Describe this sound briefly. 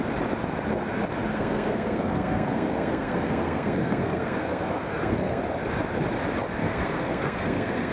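Steady rush of air over the onboard camera of a Skyhunter 1.8 m RC plane in flight, mixed with the even drone of its electric motor and propeller.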